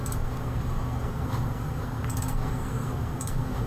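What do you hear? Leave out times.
A few scattered, light clicks of a computer mouse over a faint steady room hum, as count points are placed on a drawing in takeoff software.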